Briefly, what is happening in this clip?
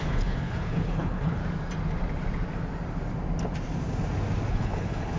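Car running at road speed, heard from inside its cabin: a steady low rumble of engine and tyre noise with a few faint clicks.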